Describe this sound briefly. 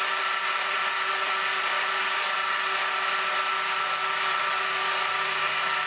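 Small metal lathe driven by a 12-volt DC motor off a battery, running unloaded with its gear train and carriage feed engaged: a steady mechanical noise with several constant tones.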